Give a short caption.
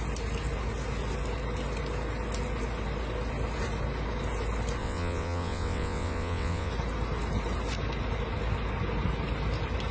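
Heavy lorry's engine idling steadily, a constant low rumble.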